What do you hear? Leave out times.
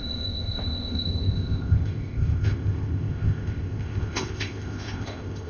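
Double-stack intermodal freight train of container-laden well cars rolling past: a steady low rumble of wheels on rail, with scattered sharp clicks and clanks from wheels and couplers and a faint thin wheel squeal underneath.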